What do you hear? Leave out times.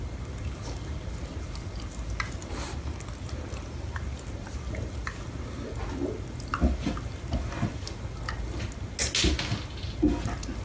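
Shiba Inu sucking and mouthing a person's fingers: soft wet smacking and sucking clicks, scattered and irregular.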